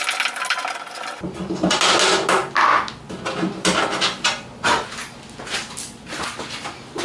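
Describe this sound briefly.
Small metal clinks, taps and knocks from a wrench, screws and the metal top cover of a power amplifier being handled.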